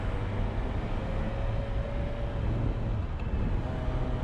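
Riding sound of a 2023 BMW S1000RR: its inline-four engine pulling gently as the bike picks up speed in traffic, under steady wind rush and tyre noise on a wet road.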